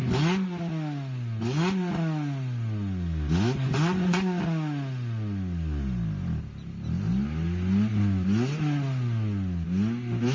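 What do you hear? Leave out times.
A parked car's engine revved hard again and again in quick throttle blips, each rising sharply and falling away slowly.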